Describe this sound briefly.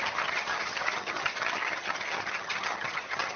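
Audience applauding.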